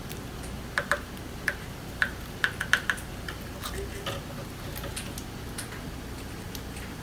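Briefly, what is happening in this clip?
Budgerigar pecking and husking seeds in its feeding dish: irregular sharp ticks and taps, sometimes in quick runs.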